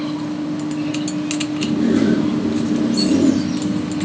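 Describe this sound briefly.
Light clicks and small rattles of hands working at a Yamaha Serow 250 motorcycle's handlebar controls, over a steady hum.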